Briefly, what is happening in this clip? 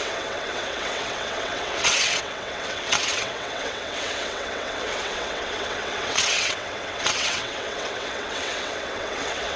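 Battery-powered Hot Wheels track boosters running with a steady motor whine, while two die-cast cars lap the orange plastic track.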